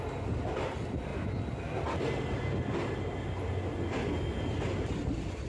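Wheels of an Indian Railways passenger express running over rail joints and points as the train pulls out of the station: a steady low rumble with sharp knocks at uneven spacing, about one a second.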